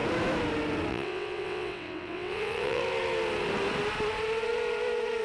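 FPV racing quadcopter's electric motors and propellers whining, the pitch rising and falling with the throttle and dipping lowest about one and a half seconds in before climbing again.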